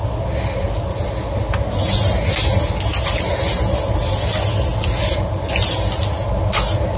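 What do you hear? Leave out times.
A hand rubbing flour over raw bread dough and the parchment paper under it: soft brushing swishes in several short spells.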